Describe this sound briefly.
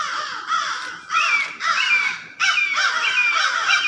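A large flock of crows cawing continuously in an overlapping din, mobbing a red-shouldered hawk.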